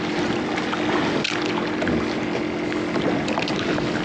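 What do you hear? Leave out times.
Water sloshing against a kayak with wind on the microphone, a steady low hum underneath.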